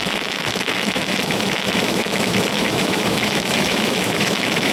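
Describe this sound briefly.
Water from a pressure-washer lance raining down onto the cab roof of a John Deere 8260R tractor.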